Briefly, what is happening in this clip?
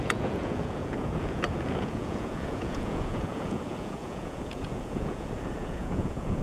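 Wind buffeting the microphone, a rough low rumble.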